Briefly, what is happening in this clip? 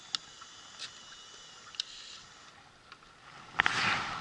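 Small electric wakasagi (smelt) reel whining as it winds in the line, with a few sharp clicks.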